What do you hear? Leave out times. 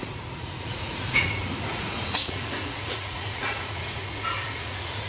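Traffic running steadily.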